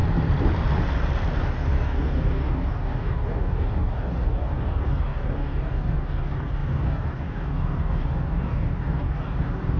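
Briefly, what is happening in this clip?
Idling diesel semi trucks: a steady low rumble.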